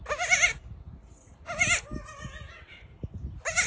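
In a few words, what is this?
goat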